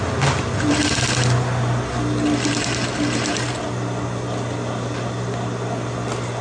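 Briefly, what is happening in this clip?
Industrial sewing machine: a steady motor hum throughout.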